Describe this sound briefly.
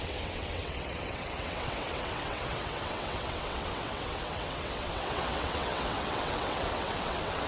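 Steady rush of river water spilling over a low concrete check dam and down the rocks.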